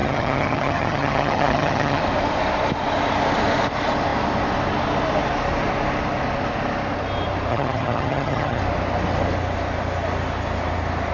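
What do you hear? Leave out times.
Busy city road traffic heard from a moving bike: a steady rumble of engines and road noise.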